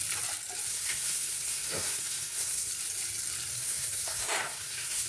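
Chopped onion, green chillies and capsicum sizzling in oil in a kadai over a high gas flame, stirred with a wooden spatula that scrapes the pan, with a louder scrape near the end.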